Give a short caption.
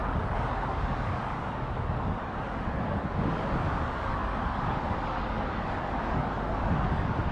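Steady road traffic: cars passing on a busy road, heard as a constant rushing hiss, with wind rumbling on the microphone.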